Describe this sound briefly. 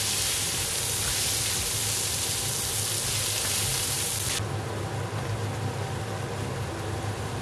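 Meat and onions sizzling in a hot wok.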